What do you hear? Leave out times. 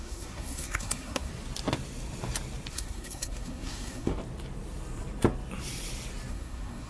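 Clear plastic card sleeves and wrappers being handled and crinkled, with scattered sharp clicks and taps.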